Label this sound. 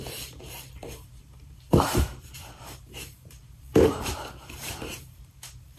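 footfalls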